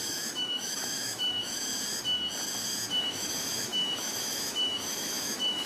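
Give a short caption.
Steady rushing of a waterfall.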